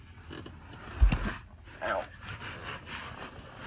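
A person squeezing into the driver's seat of a small roadster: handling and shuffling, with one heavy, deep thump about a second in as the body drops into the seat or knocks against the car.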